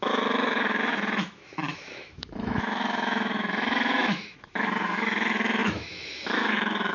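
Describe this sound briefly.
Pomeranian play-growling while tugging on a plush toy.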